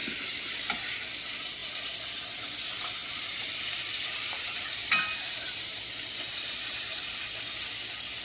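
Egg-dipped fish fillets frying in butter in a pan, a steady sizzle. A short click about four and a half seconds in.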